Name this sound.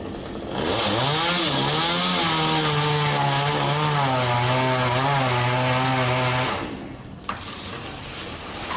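chainsaw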